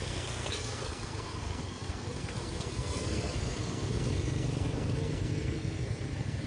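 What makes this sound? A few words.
motorcycle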